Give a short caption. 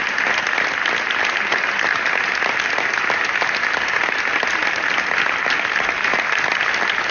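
Theatre audience applauding steadily: a dense, continuous clatter of many hands clapping.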